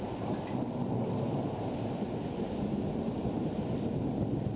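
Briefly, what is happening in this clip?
Thunder rolling in a long continuous rumble over steady rain.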